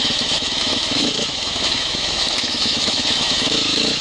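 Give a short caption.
Enduro dirt bike engine heard from on board, its revs rising and falling as it rides down a rocky trail, with stones and gravel crunching and clicking under the tyres.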